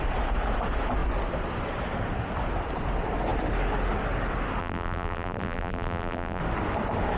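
Steady road traffic noise with a low rumble, no single event standing out.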